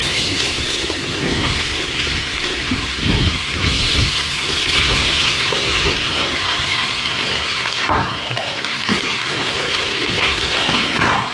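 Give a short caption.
Chopped carrot, celery, onion and potato frying in oil in a stainless steel pot, a steady sizzle.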